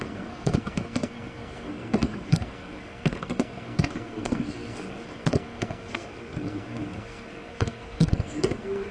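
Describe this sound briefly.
Computer keyboard typing: irregular keystroke clicks in quick runs with short pauses, over a faint steady hum.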